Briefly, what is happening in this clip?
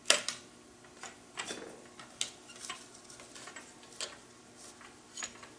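Aluminium reflector rods of a GE 24792 attic antenna being press-fit into plastic holder strips by hand: scattered clicks and light metallic clatter.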